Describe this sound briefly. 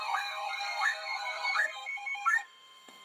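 Weather alert radios going off together.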